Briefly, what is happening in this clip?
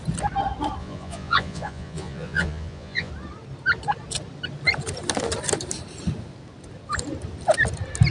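Grey francolins foraging, giving faint, scattered short chirps among light ticks and clicks.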